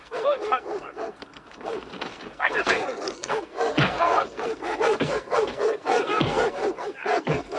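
Dogs barking repeatedly amid shouting human voices.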